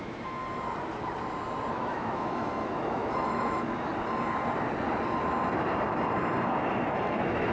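A vehicle backup alarm beeping about once a second. Underneath, the rush of an aircraft engine grows steadily louder as it approaches.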